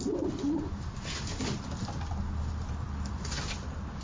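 Domestic pigeons cooing softly in a loft, with a few short scuffs or flutters.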